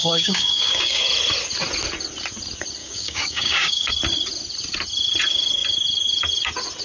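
Night insects calling: a steady high trill that breaks off about a second in and comes back twice, over a faint pulsing chorus of other insects. A few light clicks fall in between.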